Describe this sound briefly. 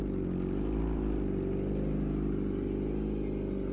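Kawasaki ZX-25R's 250 cc inline-four engine running steadily at idle while it warms up, heard through a DX Generation GPR aftermarket exhaust.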